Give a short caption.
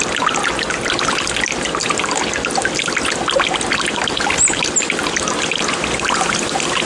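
Water trickling and pouring in a stone birdbath, with irregular small splashes as a chickadee bathes, dipping and flicking its wings in the water.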